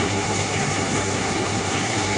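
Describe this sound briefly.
Fish pieces simmering in masala gravy in a wok, a steady bubbling, with a constant low hum underneath.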